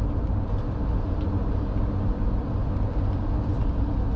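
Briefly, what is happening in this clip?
Ambulance patient compartment on the move: a steady low rumble of engine and road noise.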